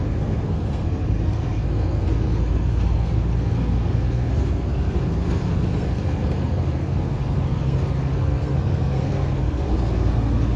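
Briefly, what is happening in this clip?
Scania DC9 five-cylinder 8.9-litre diesel engine of a Scania K230UB bus, heard from inside the cabin.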